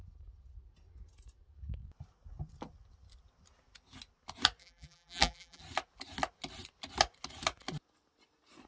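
Kitchen knife slicing a raw beetroot on a wooden cutting board: sharp knife strokes against the board, about two a second, come in a run from about halfway through and stop abruptly near the end.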